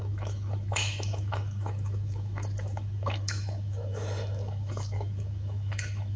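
Close-miked eating sounds: a person chewing soft, saucy chicken curry and rice, with scattered wet smacks and clicks of the mouth and one sharper click about half a second in, over a steady low hum.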